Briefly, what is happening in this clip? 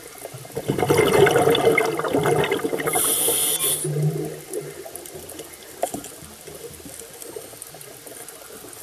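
A scuba diver's exhaled breath bubbling out of the regulator, heard underwater.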